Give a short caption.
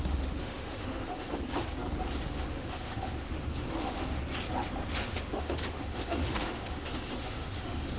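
A vehicle loaded with barrels of water driving along, its engine a steady low rumble with frequent knocks and rattles over the top.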